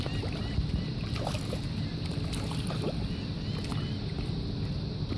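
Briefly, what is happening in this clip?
Steady low rumble and hum of a boat motor running over lapping water.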